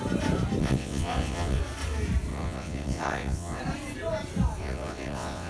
Herman Costerstraat, Den Haag, Nizozemsko - DE HAAGSE MARKT.
THE HAGUE MARKET. A GOOD START FOR A DAY IN THE HAGUE. Market, The Hague.
Zuid-Holland, Nederland, 6 April 2020